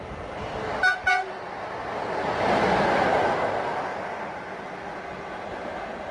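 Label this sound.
train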